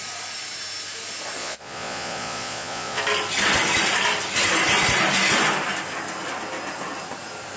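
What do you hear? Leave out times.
Candlenut shell-cracking machine running with a steady motor hum.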